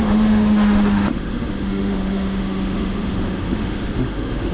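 Sport motorcycle engine running at a steady cruise, heard from a camera on the bike with wind rushing past. The engine note steps slightly lower and quieter about a second in.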